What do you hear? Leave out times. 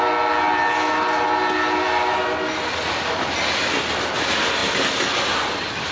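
Diesel freight train rolling past close by, its engines and wheels making a steady rumble, while a locomotive's multi-note horn sounds a long blast, a short one and another long one.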